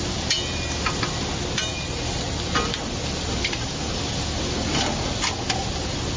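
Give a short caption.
Seafood sizzling on hot grill grates, a steady hiss, with scattered clicks and taps of metal tongs against the grate and pans as the food is handled.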